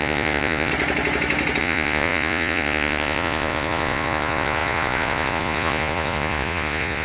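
Diesel engine running steadily with an even, rapid beat, driving a clay brick-making machine under load.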